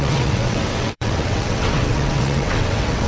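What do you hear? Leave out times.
Steady hum of a commercial kitchen's ventilation and equipment.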